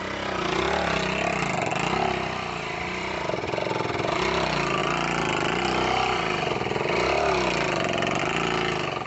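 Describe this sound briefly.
Small motorcycle engine revved up and down again and again, its pitch rising and falling in several surges of throttle as the bike is lifted into wheelies.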